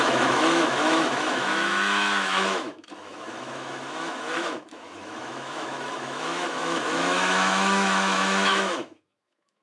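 Tefal electric chopper blending a thick, oily paste of bacon, anchovies and dried tomatoes, its motor whirring in three runs: about three seconds, a quieter stretch of about two seconds, then about four seconds more, before it stops abruptly near the end. The motor's pitch wavers throughout.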